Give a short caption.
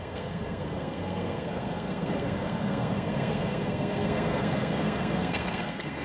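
Calcutta electric street tram running along its track, a steady noise of wheels and running gear.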